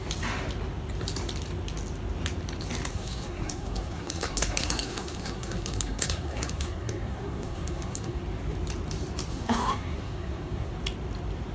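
Close crackling of a Twix bar's foil wrapper being handled in the fingers: clusters of small crisp clicks, thickest in the first half, with chewing of the bar.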